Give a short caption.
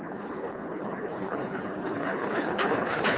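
A fishing boat tying up at a wharf: a steady low engine hum under a noisy bed.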